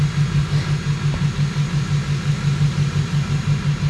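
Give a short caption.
Truck engine idling steadily with an even, low pulsing throb.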